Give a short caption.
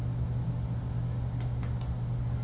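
A steady low room hum.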